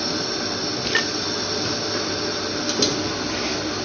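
Hot oil sizzling steadily from deep frying, with two light clicks about a second and three seconds in.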